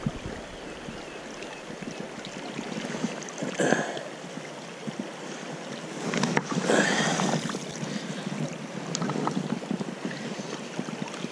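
River water rushing steadily. A hooked brown trout splashes at the surface in two bouts, once about three and a half seconds in and again about six to seven seconds in, as it is played and netted.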